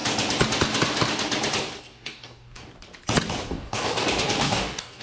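Airsoft gun firing on full auto in two long bursts of rapid shots. The first runs for about two seconds, and the second starts just after three seconds in and lasts about a second and a half.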